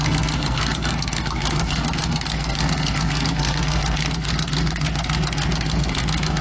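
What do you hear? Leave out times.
Hot rod engine running at low speed through open, uncapped long-tube headers as the car creeps past: a steady, rapid rumble of exhaust pulses.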